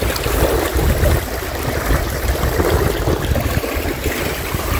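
Lake water lapping and trickling softly among shoreline rocks.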